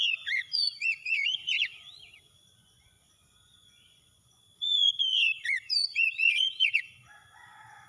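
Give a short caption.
Oriental magpie-robin singing.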